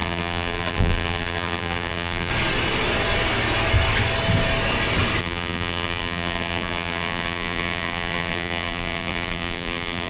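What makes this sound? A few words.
toilet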